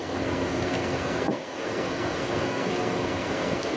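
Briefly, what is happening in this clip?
Cordless drill running in two bursts.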